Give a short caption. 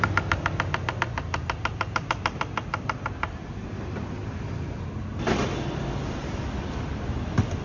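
Kitchen knife chopping a banana into slices on a wooden cutting board.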